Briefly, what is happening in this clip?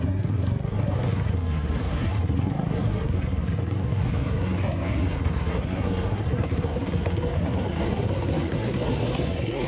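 Motorcycle engine running while being ridden along a road, loud and close.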